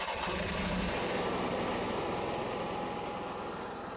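An RV's onboard generator running just after starting up, a steady engine sound whose low note shifts about a second in as it settles, then eases slightly in level.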